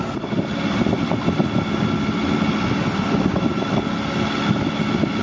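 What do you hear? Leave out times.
A boat's engine running steadily under way.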